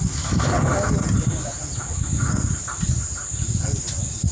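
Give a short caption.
Rural outdoor ambience.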